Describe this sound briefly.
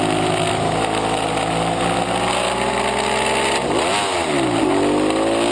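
Ducati 848 Evo Corse SE's L-twin engine under hard acceleration.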